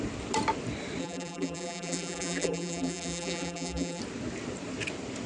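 A machete blade knocks sharply against stone about half a second in, followed by a few lighter clicks and faint wet handling as small river fish are cleaned by hand.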